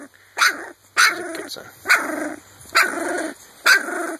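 Shar Pei puppy, about 19 days old, barking: five short, rough barks, about one a second.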